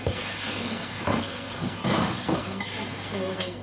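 Food sizzling as it fries in a pan on the stove, a steady hiss that fades near the end, with a few clinks and knocks of cutlery and dishes.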